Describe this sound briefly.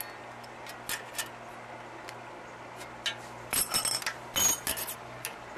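Steel adjustable wrenches clinking and tapping against a thin aluminum flat bar as it is twisted into shape.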